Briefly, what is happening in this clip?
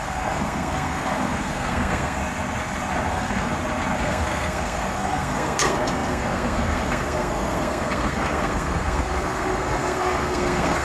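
Solvent cement plant machinery running steadily.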